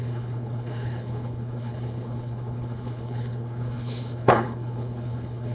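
A single sharp knock about four and a half seconds in, over a steady low hum.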